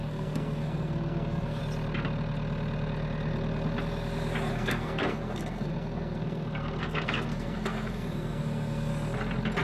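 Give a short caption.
SK03 excavator's diesel engine running steadily under working load, heard from the operator's cab, with sharp clanks from the bucket and boom joints as it digs and dumps mud.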